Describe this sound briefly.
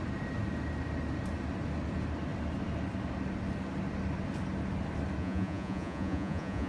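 New Flyer Xcelsior XDE40 diesel-electric hybrid bus idling at a stop, a steady low engine hum.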